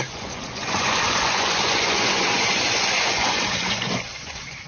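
Water poured in a steady rushing stream into a large iron wok of hot oil and fried seasonings, starting about a second in and fading away near the end.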